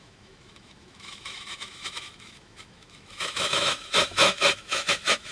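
Scraping and rubbing of a twig branch being pushed and worked down into a block of floral foam in a pot. A soft rub comes about half a second in, then over the second half a run of louder scrapes, about four a second.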